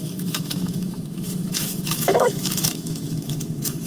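Paper banknotes being handled and counted by hand: soft rustling with a few sharp flicks of the bills, over a faint steady hum.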